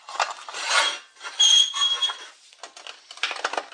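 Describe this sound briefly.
Pressed-steel Tonka toy truck parts being worked apart by hand.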